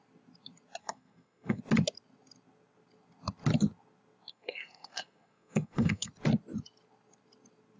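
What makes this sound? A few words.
keyboard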